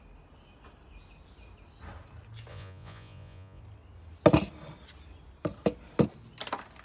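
Axe laid down on a wooden workbench: one loud knock about halfway through, then a few lighter knocks and clicks as the axe and handle are shifted on the boards.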